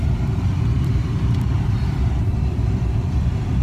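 Steady low rumble of a car heard from inside the cabin, unchanging throughout.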